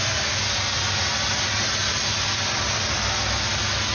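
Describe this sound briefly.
Doff superheated steam cleaner lance jetting steam and scalding water onto patio slabs: a loud, steady hiss of the high-pressure spray, with a steady low hum underneath.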